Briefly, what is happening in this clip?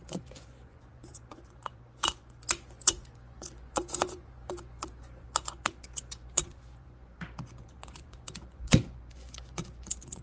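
Flush cutters snipping and snapping away 3D-printed PLA support material from a threaded neck: a string of irregular sharp clicks.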